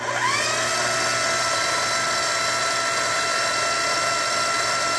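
Electric blender's motor spinning up to speed with a quickly rising whine, then running at a steady high pitch while puréeing strawberries with sugar and lemon juice.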